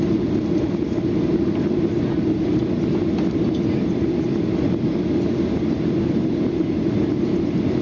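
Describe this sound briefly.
Steady cabin drone of a Boeing 737-800 climbing, heard from a window seat behind the wing: the hum of its CFM56-7B turbofan engines, with a steady low tone under a constant rush of airflow.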